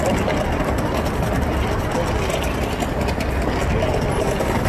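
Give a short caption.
Longboard wheels rolling over paving tiles: a steady rumble with fast clicking over the tile joints and a few sharper knocks.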